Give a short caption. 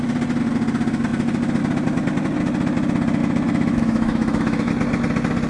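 2009 Yamaha DT50's 50cc two-stroke engine idling steadily as it warms up cold, through a derestricted exhaust pipe.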